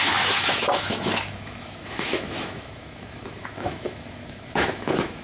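Hardcover picture book being handled: a rustle of paper as the last page is turned and the book closed, then two sharp knocks near the end as the book is turned over in the hands.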